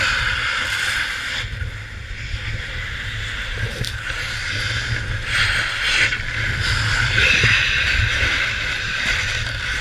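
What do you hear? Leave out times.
Snowboard sliding and carving over packed snow: a steady scraping hiss that swells and fades as the edges bite, over a low rumble of wind buffeting the action-camera microphone.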